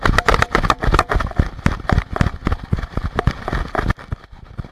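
Rapid, irregular thumps and rubbing from a camera strapped to a moving dog: its fur and body knocking and brushing against the microphone. The noise stops sharply about three and a half seconds in, leaving only faint ticks.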